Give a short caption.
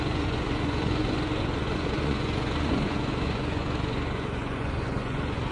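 Small engine of a motorized snow tow sled (motobuksirovshchik) running steadily under way, its pitch drifting slightly up and down.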